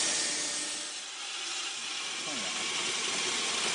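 Steady hissing noise of workshop machinery, with a faint voice a little past halfway.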